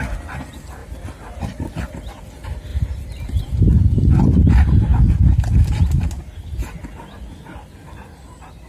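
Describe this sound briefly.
Two dogs playing.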